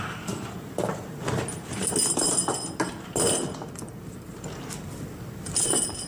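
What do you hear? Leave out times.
Metal buckles and fittings on leather harness straps jingling and clinking as they are handled, in several short bursts with scattered knocks between.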